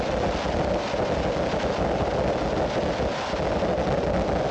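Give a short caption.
Finale barrage of consumer category 2 fireworks, cakes and T2 single shots, firing in rapid succession so that shots and bursts overlap into a continuous din.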